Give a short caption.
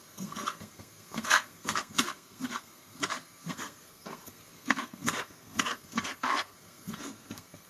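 Knife cutting tomatoes on a plastic cutting board.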